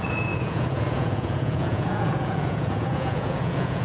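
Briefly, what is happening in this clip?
Small motorcycle engine, a Honda XRM110 underbone, running steadily at low speed as it creeps through a queue, with a few brief high chirps now and then above it.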